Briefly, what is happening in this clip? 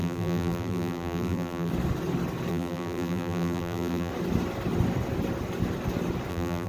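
A motor running steadily with an even hum that holds the same level throughout.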